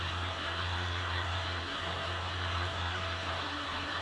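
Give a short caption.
Paint spray booth's ventilation fans drawing air, a steady loud rushing noise.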